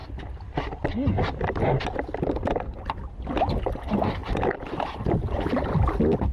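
Water splashing and sloshing as a hooked redfish thrashes at the surface and is scooped into a long-handled landing net. Irregular splashes start about half a second in and go on in quick, uneven bursts.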